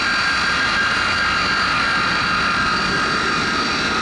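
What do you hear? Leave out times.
Jet-engine railroad snowblower running with a steady turbine whine of several held tones over a rushing noise.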